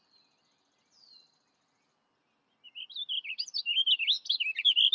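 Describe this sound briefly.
Warbling vireo singing.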